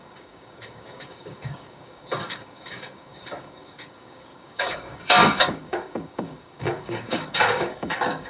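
Metal clicks and knocks from a charcoal kettle grill being handled. About four and a half seconds in there is one loud clank as the lid comes off, followed by more clattering of metal.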